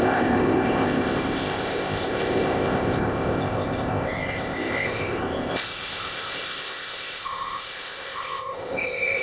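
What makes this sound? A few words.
train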